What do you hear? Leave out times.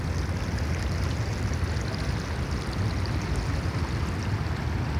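Steady rushing of water with a low rumble underneath.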